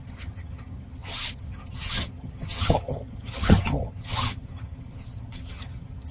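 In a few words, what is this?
paracord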